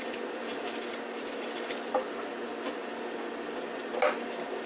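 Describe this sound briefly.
Scissors snipping tissue paper into strips: faint small snips and paper rustle.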